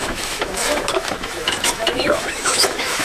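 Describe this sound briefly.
Clanking, rattling and scraping of a Honda CG125 motorcycle being lifted down off a truck bed, metal knocking against metal throughout.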